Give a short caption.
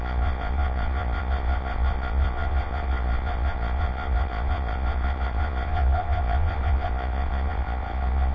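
Drive machinery of a radio-controlled model Voith Schneider tug running steadily under way, heard close through the deck: a constant low hum with a steady mechanical whine on top.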